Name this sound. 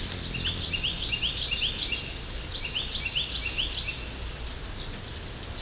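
chirping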